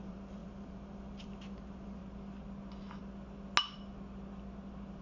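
A metal spoon clinking sharply once against a bowl about three and a half seconds in, with a few faint taps before it, over a steady low hum.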